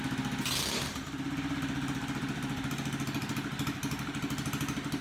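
Quad (ATV) engine ending a burnout with a short loud burst just under a second in, then settling to a steady idle with an even, fast pulsing beat.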